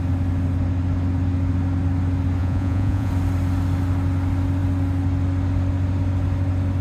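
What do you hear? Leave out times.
Single-deck bus driving at a steady speed, heard from inside the passenger saloon: a constant low engine drone over road noise.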